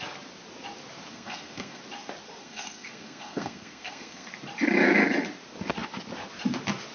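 A five-week-old puppy gives one short, loud call about four and a half seconds in, and a fainter one near the end.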